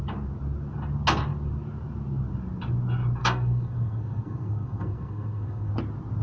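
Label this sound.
brake wheel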